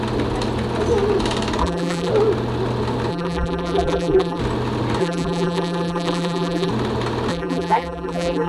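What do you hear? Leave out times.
A film projector running with a steady mechanical clatter and hum, under faint scattered voices talking.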